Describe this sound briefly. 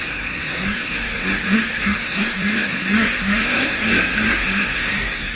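2002 Blade Striker 600 racing snowmobile engine at racing speed, its pitch climbing again and again as the throttle is backed off and opened through the corners.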